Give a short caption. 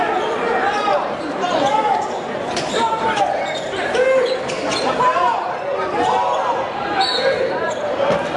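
A basketball being dribbled and bounced on a hardwood court during play, as short knocks under the steady chatter of a crowd of spectators.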